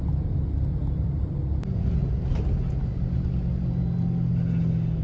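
Engine and road noise inside a moving vehicle: a steady low rumble, with an engine hum holding one pitch from about halfway through.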